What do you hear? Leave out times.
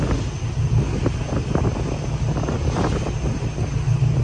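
Wind buffeting the microphone as a steady low rumble, with waves slapping and splashing irregularly around a small boat on choppy sea.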